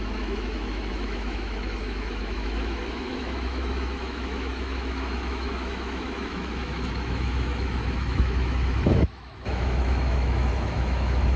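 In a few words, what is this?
crane engine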